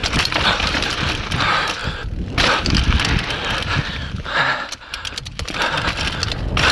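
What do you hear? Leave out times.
Mountain bike ridden fast down a rocky dirt trail: tyres crunching over gravel and rock and the bike rattling, a continuous rough noise that eases briefly a couple of times.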